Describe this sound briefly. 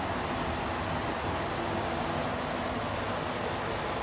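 Montreal Metro Azur rubber-tyred train running between stations, heard from inside the car: a steady rumble with a low electric hum, at a constant level.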